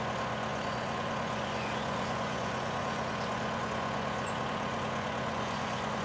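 An engine running steadily at an even speed: a constant hum with a steady higher tone above it.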